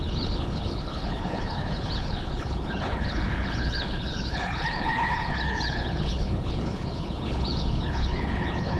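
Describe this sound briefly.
Birds calling outdoors.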